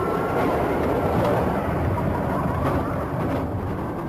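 A vehicle on rails rumbling and clattering along its track, fading out near the end.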